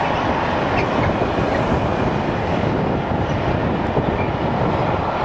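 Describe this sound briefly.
A train rolling past on the rails, its wheels making a steady, unbroken rumble.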